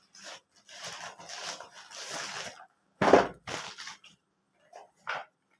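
Plastic courier mailer bag rustling and crinkling as a cardboard product box is pulled out of it, then the box knocks down onto the table with a loud thud about three seconds in, followed by a few lighter knocks as it is handled.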